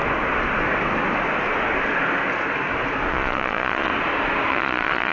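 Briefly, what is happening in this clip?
Boeing 737-700 jet airliner's CFM56-7B turbofan engines running at taxi thrust as it taxis toward the listener.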